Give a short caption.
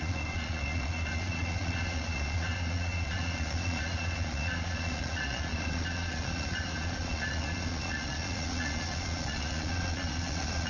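Amtrak GE Genesis diesel-electric locomotive rolling slowly toward the listener at the head of a passenger train: a steady low diesel engine rumble with a steady high whine over it.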